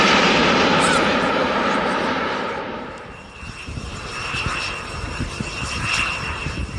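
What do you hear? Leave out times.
Two Airbus A340 airliners and smaller escorting aircraft making a low formation flyover.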